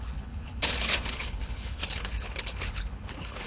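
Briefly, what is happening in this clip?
Someone eating crunchy waffle fries close to the microphone.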